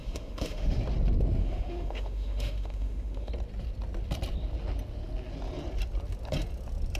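Mountain bike tyres rolling over a concrete skatepark with a steady low rumble, and a few sharp knocks as the bike rides the ramps.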